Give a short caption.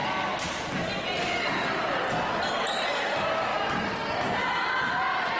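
Basketball dribbling and bouncing on a hardwood gym floor during play, with the knocks of the ball and the players' running steps.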